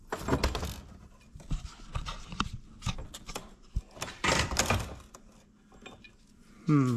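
Irregular metal clunks, clinks and scrapes as a loader's hydraulic cylinder rod and piston are worked in the steel barrel on a metal bench. The piston is binding on one side against the new filler ring.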